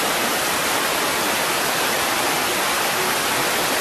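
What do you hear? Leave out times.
Heavy rain pouring steadily, with rainwater rushing along a forest stream, a dense even hiss.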